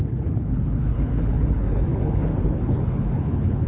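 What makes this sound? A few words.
traffic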